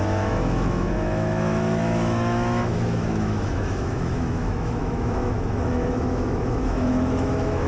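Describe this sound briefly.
Air-cooled flat-six engine of a classic Porsche 911 RSR race car under hard acceleration, heard from inside the cockpit.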